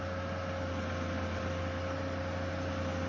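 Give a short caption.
Hitachi UH045 excavator's diesel engine running steadily while the arm and bucket dig mud from a ditch. Its note shifts and a steady whine breaks off and resumes a few times.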